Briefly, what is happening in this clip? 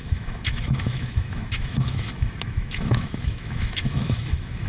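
Classic cross-country skis swishing along set tracks in packed snow.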